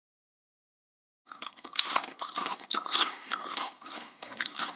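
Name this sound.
chewing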